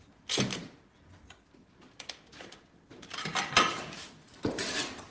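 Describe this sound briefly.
Ceramic floor tiles and a trowel being worked into thinset mortar: an irregular series of scrapes and clacks as tiles are slid, knocked and pressed into place.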